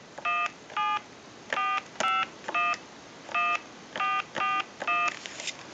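BellSouth Trimline telephone dialing a number in touch-tone mode: about ten short DTMF key tones in quick, unevenly spaced succession.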